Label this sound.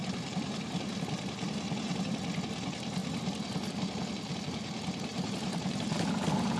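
motorcycle engine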